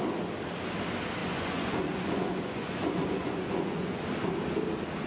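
Continuous potato washing machine running: a steady rush of water and tumbling potatoes, with a low machine hum that wavers in strength as the stainless-steel spiral auger turns.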